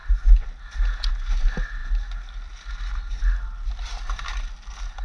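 Footsteps on a bark-covered woodland path and gear rustling as the wearer walks, with a few sharp clicks and a steady low rumble on the microphone.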